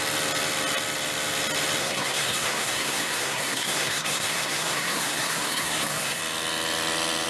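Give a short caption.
Benelli Buzzer 65cc mini bike engine running fast and steady on its own, revving high without throttle, which the owner takes for an intake leak.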